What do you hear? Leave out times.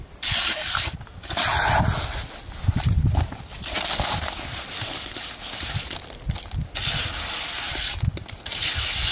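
Hand trowel scraping and smoothing wet plaster along a roof edge, in a series of irregular strokes with short pauses between them.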